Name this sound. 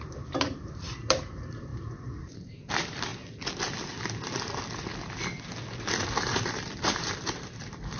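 plastic bag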